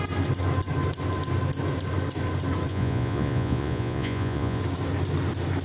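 Small wire whisk stirring gram flour into oil and water in a glass bowl, the wires ticking and scraping against the glass several times a second, over a steady low hum.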